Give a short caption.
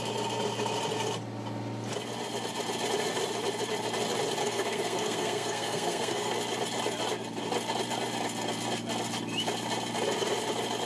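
Simex PLB 200 excavator planer's 30 mm cutting disk grinding a narrow trench into asphalt, a steady loud rasping grind.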